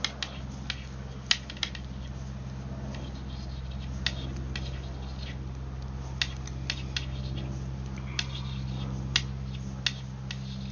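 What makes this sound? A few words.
knitting needles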